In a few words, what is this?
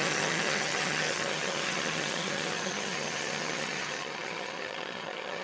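freight train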